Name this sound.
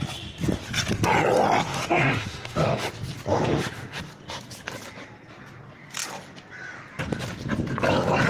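dog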